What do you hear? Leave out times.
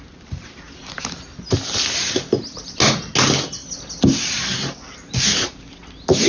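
A large hardcover book being handled while its paper dust jacket is taken off.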